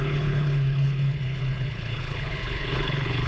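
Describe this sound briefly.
KTM Duke 200's single-cylinder four-stroke engine running at low, fairly steady revs as the motorcycle rides a dirt track, the note rising and falling a little with the throttle, over the rumble of the tyres on loose ground.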